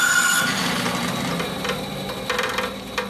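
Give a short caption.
Bandsaw running and cutting a rough-sawn black locust board.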